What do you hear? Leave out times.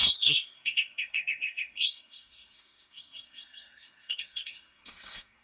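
Orange-headed thrush singing.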